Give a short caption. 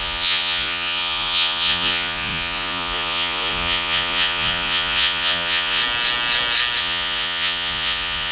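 Cordless T-blade hair trimmer buzzing steadily as it edges around the ear and along the neck hairline.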